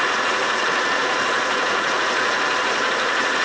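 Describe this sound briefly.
Metal lathe running steadily while the tool squares a shoulder on a 4140 steel bar, with several steady tones.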